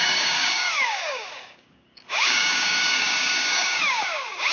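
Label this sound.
chainsaw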